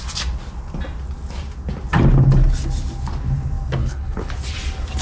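Metal clicks and knocks of a wrench working on a tie rod's threads as the outer tie rod end is unscrewed from the inner tie rod. The loudest is a deeper clunk about two seconds in.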